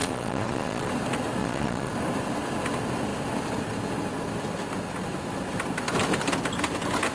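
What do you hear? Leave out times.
Open game-drive vehicle driving along a bumpy dirt track: steady engine and road noise, with scattered rattles and knocks as it goes over bumps.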